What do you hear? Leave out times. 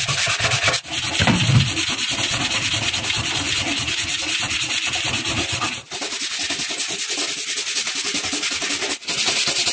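Hand scrubbing with steel wool and an abrasive pad on the wet, soapy steel fuel tank of a Honda CG125, scouring off surface rust. Rapid back-and-forth scratching in long stretches, broken by several brief pauses.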